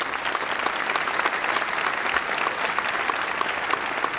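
Audience applauding with dense, steady clapping.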